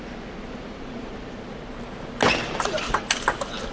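Table tennis ball struck and bouncing in a fast rally: a sharp click of the serve about halfway through, then a rapid run of lighter ticks off bats and table, over a quiet arena hush.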